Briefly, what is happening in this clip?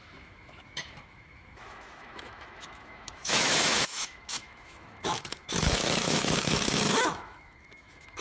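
Steel gear parts clinking and knocking as planetary gears are handled and lifted out of the gearbox housing.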